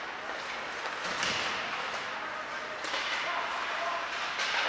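Ice hockey play in an indoor rink: three sharp knocks of sticks, puck or boards, about one and a half seconds apart, over the murmur of spectators talking.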